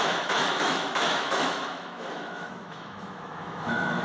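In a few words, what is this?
knocking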